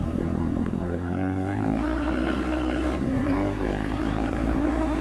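KTM Duke 390's single-cylinder engine accelerating hard, its exhaust note rising in pitch. There is a brief dip at an upshift about three seconds in, then it climbs again.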